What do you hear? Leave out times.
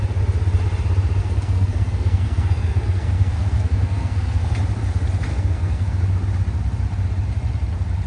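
Off-road 4x4 truck driving, its engine running low and steady.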